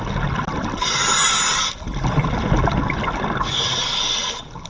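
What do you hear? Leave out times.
Scuba diver breathing underwater through a regulator.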